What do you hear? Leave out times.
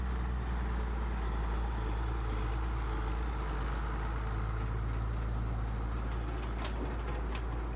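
Heavy diesel farm machinery running steadily while maize is chopped.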